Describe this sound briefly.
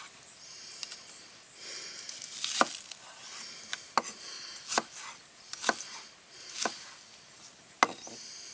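Chef's knife chopping an onion on a wooden cutting board.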